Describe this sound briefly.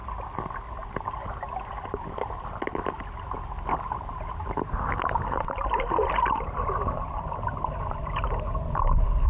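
Underwater sound picked up by a GoPro Session's microphone: a muffled, murky rumble of water with many scattered sharp clicks and knocks.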